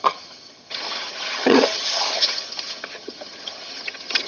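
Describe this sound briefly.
Straps, zips and buckles on a Litheli FrozenPack backpack fridge being handled: rustling and rasping with scattered sharp clicks and knocks. The fridge is being strapped into a car's back seat.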